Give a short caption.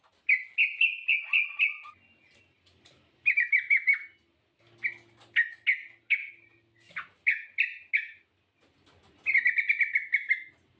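Yellow-vented bulbul (trucukan) calling over and over.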